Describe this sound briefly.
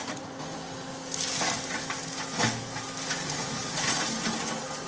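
Bobcat skid-steer loader with a forestry mulcher head running with a steady hum, with repeated bursts of crackling, snapping and hiss as the mulcher grinds cedar trees to chips.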